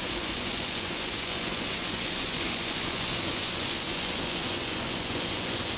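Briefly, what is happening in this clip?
CRC-Evans automatic pipeline welding heads running their arcs around the pipe joint, a loud, steady hiss and crackle.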